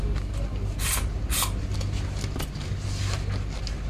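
Umbrella being handled and shaken open, its fabric canopy rustling in a few short swishes over a steady low hum of the shop.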